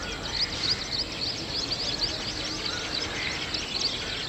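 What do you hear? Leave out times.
Outdoor ambience of many small birds chirping in a dense, rapid, high-pitched chorus.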